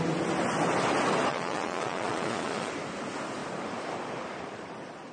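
Soft rushing ocean-surf ambience that swells once about a second in and then fades steadily out to nothing, the wave-sound layer closing a lo-fi track after the vocals have stopped.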